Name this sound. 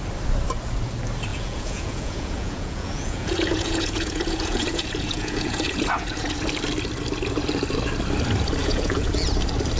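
pouring water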